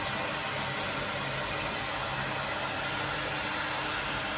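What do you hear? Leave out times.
Hand-held hair dryer running steadily, a continuous rushing blow with a low motor hum, drying a small dog's wet coat after its bath.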